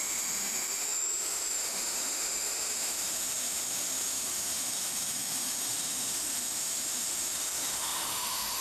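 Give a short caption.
Power tool motor running steadily at speed, spinning a fan's metal shaft clamped in it for polishing with sandpaper.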